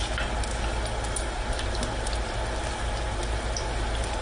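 Apple fritter batter frying in hot oil in a stainless steel pan: a steady, even sizzle with scattered small pops.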